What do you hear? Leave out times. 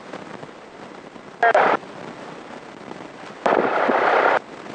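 Aircraft intercom audio: four short clipped bursts over a low steady hiss.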